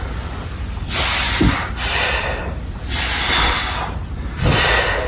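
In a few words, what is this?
breathing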